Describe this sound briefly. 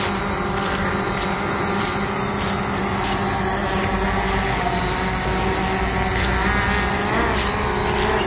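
DJI Mavic Pro quadcopter's propellers buzzing steadily, a high whine of several steady tones held throughout.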